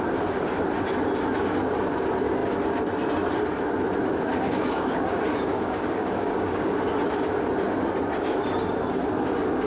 Restaurant cooking sound, Traffic Noise, Rode NT4+Zoom H4n
12 February, 18:15